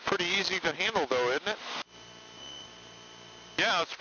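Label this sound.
aircraft radio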